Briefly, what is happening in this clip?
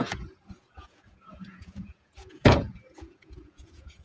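A large knife chopping and shaving the husk of a trimmed young coconut: irregular sharp chops and short scraping cuts.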